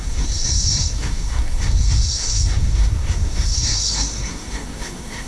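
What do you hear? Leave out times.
A flywheel puller being threaded by hand onto an outboard motor's flywheel.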